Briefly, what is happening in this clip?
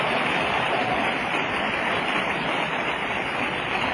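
Audience applauding, a dense and steady clapping.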